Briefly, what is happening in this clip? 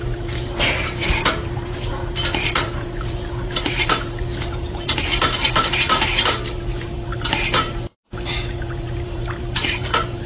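Irregular clicks and clatters of a dog working the plastic pedal of a step-on water fountain while water spurts, over a faint steady hum.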